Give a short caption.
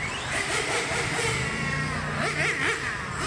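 Radio-controlled cars racing around a track, their motors repeatedly revving up and easing off in rising and falling whines as they accelerate out of corners and pass by.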